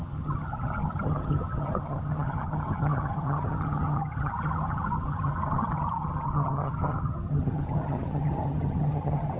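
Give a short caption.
Underwater sound picked up by a submerged camera: a steady low rumble and gurgle of water moving around the housing as the snorkeler swims.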